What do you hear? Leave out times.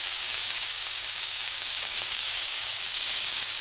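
Food frying in a hot pan: a steady, high sizzle with fine crackling.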